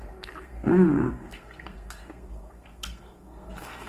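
Person eating a baked chicken drumstick: a short hummed "mm" about a second in, then faint, scattered wet mouth clicks and chewing, with a bite into the drumstick near the end.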